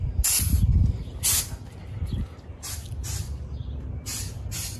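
A series of short hissing puffs of air, which fits air being blown into a newly fitted boat speedometer pitot to test whether the speedometer needle responds.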